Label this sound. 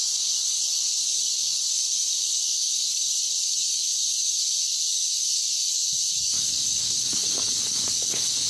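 insects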